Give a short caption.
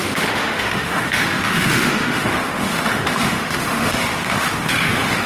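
Ice-rink practice sounds: hockey skate blades scraping and carving on the ice.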